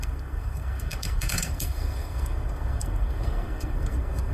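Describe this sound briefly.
Small metal parts and tools clicking and tapping as a Bing carburettor's choke linkage is fitted and its nut readied by hand.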